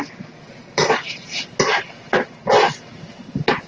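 Chopsticks knocking and scraping in a wok as stir-fried ramen noodles are stirred: a handful of short, separate strokes with quiet gaps between.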